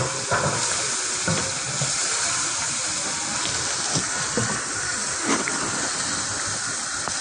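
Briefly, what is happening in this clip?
Potato cubes and rice frying in oil in a large aluminium pot, a steady sizzle, with a long-handled ladle stirring through them.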